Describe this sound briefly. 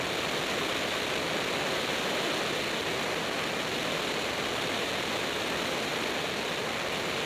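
Light propeller airplane in flight: a steady, even rush of engine, propeller and airflow noise.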